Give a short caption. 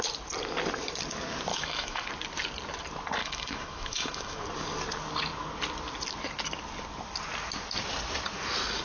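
Close-miked eating of black bean sauce (jjajang) instant noodles: irregular wet chewing, smacking and slurping sounds with sharp mouth clicks, busiest in the first two-thirds and quieter afterwards.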